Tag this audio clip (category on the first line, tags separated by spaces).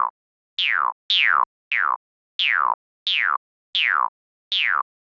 Sound effects > Animals
Baby-Crocodile Crocodile soundeffect